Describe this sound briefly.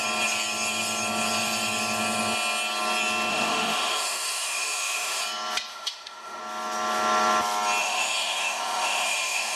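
Combination woodworking machine running with a steady, loud hum while pallet-wood boards are fed through it, with the rasp of the wood being cut.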